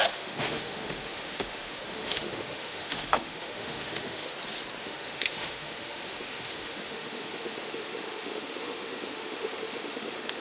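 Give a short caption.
Knife chopping vegetables on a wooden cutting board.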